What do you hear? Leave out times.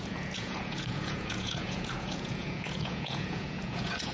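Close-up mouth sounds of a person eating by hand: crunchy kerupuk crackers bitten and chewed with rice and kangkung. Irregular crisp crunches.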